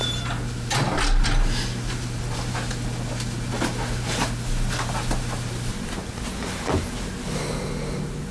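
A dorm room door pushed shut, latching with a thud about a second in. Soft footsteps follow across the carpet, with one sharp knock about six and a half seconds in, while a steady low hum stops about five and a half seconds in.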